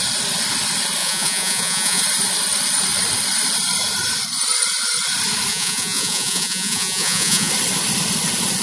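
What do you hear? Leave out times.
Handheld angle grinder with a stone-cutting disc running and cutting into a granite slab, a steady high grinding hiss.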